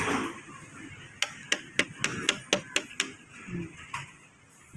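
Quick run of about eight sharp taps on a plastic plate as leftover rice is knocked off it, starting a little over a second in, after a brief rustle.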